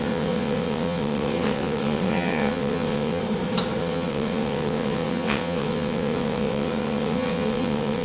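Steady mechanical hum in a kitchen with a constant low tone, broken by a few light clicks and taps about one and a half, three and a half and five and a half seconds in as raw chicken pieces are handled and laid into a glass baking dish.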